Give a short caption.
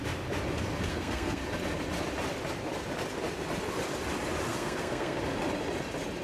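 Freight cars of a mixed manifest train rolling past at close range: a steady rumble with a rapid clickety-clack of steel wheels over the rail joints.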